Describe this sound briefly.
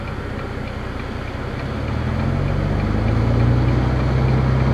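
Vehicle engine heard from inside the cab, running low and steady.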